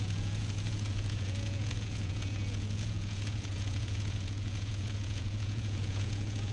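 Steady low drone of a car driving, heard from inside the car, with rain pattering and crackling on the body and windscreen.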